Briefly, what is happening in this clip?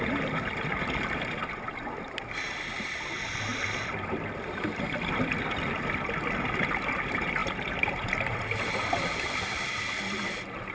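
Scuba breathing underwater, muffled through a waterproof camera housing.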